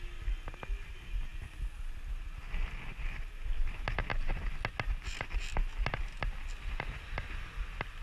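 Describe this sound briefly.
Bicycle being ridden over rough street asphalt: a steady low rumble of road vibration and air on the microphone.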